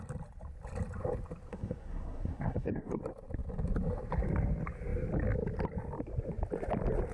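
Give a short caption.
Water splashing and sloshing as a speared snapper thrashes on the surface with the spear in it, in irregular bursts of splashes and knocks.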